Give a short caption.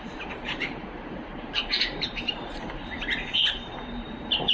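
Himalayan (white-cheeked) bulbul singing short bursts of chirping notes with gaps between them.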